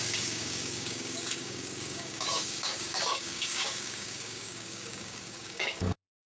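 Food sizzling as it is stir-fried in a hot pan, with scrapes and knocks of a spatula against the pan. It cuts off abruptly near the end.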